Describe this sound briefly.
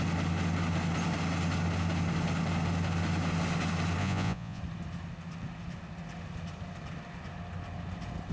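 Braud 2065 combine harvester running steadily under load while cutting and threshing barley, its engine and threshing machinery making a continuous drone.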